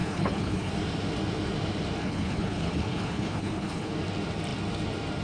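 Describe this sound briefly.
Kitchen working sounds: a metal bench scraper scraping and tapping on a floured wooden bench as dough is cut and handled, with sharp clicks.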